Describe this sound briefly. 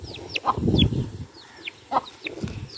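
Young chicks peeping.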